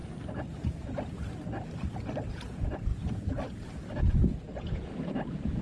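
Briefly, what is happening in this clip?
Fishing kayak under way at trolling pace: water lapping against the hull with wind on the microphone, and frequent small knocks and clicks.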